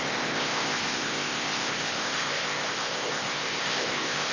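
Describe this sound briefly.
AV-8B Harrier's Pegasus turbofan at high hover power, a loud even rush of jet noise.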